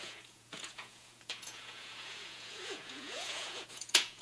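Shotgun being slid into a padded nylon shotgun scabbard: a rustling, scraping rub of fabric against the gun, with a few small knocks and one sharp loud knock near the end.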